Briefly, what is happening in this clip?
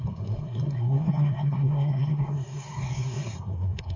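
Scuba diver breathing through a regulator underwater.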